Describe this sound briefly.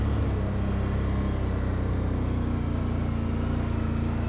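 Can-Am Outlander 800 Max XT ATV's V-twin engine running steadily while riding, its pitch stepping up and down a little with the throttle.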